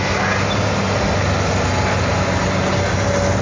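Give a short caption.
Kobelco crawler excavator's diesel engine running steadily under load as it digs, swings and dumps soil.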